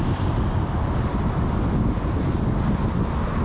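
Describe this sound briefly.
Steady outdoor street ambience dominated by a low rumble: wind buffeting the microphone, with traffic noise underneath.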